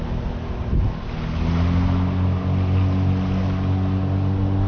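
A boat motor running steadily, its low hum shifting slightly in pitch about one and a half seconds in, under wind noise on the microphone. A single sharp thump about a second in.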